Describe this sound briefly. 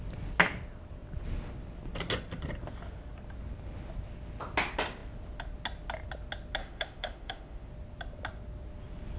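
Light clicks and taps of small plastic items being handled: red plastic measuring spoons and a food-colouring bottle with its cap.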